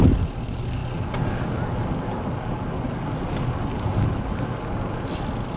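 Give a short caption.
Wind rushing over the microphone of a camera on a moving bicycle, with the low hum of tyres rolling on asphalt.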